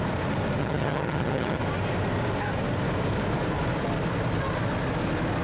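A large motor vehicle, such as a truck or bus, running close by in a steady rumble, with a brief hiss about two and a half seconds in.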